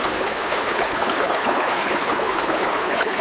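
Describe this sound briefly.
Stream water flowing steadily, a constant rushing of running water.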